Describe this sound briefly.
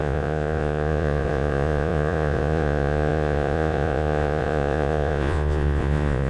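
Motorcycle engine under way.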